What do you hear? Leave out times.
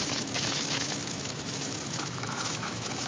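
A cat crunching dry kibble: a steady run of small, irregular crunches and crackles.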